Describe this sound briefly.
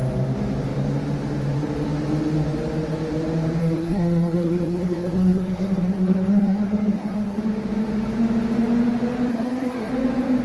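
Car engine and tyre noise heard from inside the cabin while driving.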